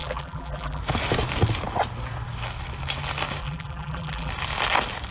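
Plastic bubble wrap crinkling and crackling as it is handled and pulled from a cardboard box, a busy run of small sharp crackles.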